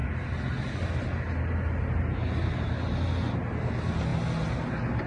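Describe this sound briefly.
Wind buffeting the microphone over a steady low hum, with no distinct reel or splash sounds standing out.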